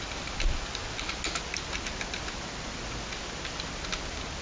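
Computer keyboard being typed on: a run of quick, irregular key clicks as a word is typed out, with one heavier low thump about half a second in.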